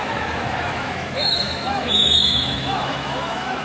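Two short, high, steady whistle blasts, the second a little longer, over the chatter of a crowded gym; typical of a wrestling referee's whistle.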